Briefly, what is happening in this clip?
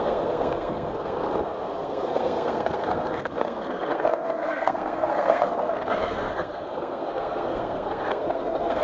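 Skateboard wheels rolling over rough asphalt: a steady rolling noise with scattered small clicks and knocks.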